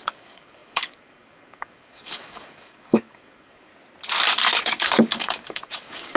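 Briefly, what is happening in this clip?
Scattered clicks, knocks and paper rustling as a Bafang BBS02 mid-drive motor is handled, lifted and turned over on a paper-covered table.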